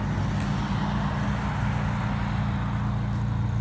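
A car engine idling, a steady low hum that does not change.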